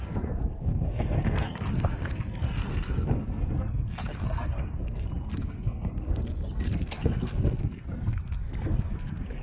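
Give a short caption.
A Cattle Dog x Ridgeback paddling through choppy water, heard from right at its neck.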